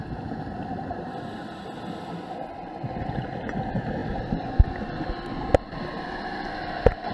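Scuba diver's regulator exhaust bubbles gurgling, heard underwater through the camera housing as a steady muffled rush. Three sharp knocks stand out in the second half.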